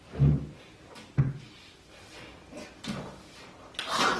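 A boucle dining chair taking someone's weight as she sits down at a glass-topped table: a dull low thump, then a sharp knock about a second later and a lighter bump after. A louder sound comes in near the end.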